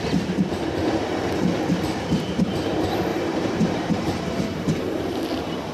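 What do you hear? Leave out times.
Electric locomotive's horn sounding as a WAP-4-hauled passenger train approaches.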